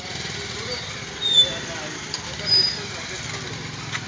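A motorcycle engine running close by with a steady low pulse, under background voices. A short high-pitched squeak comes about one and a half seconds in.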